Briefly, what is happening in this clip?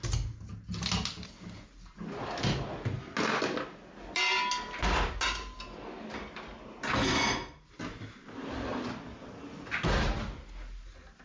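Dishes, pots and utensils knocking and clattering as they are handled and put away.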